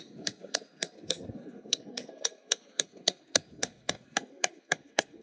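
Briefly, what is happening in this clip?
Hammer driving a fence staple into a wooden fence post.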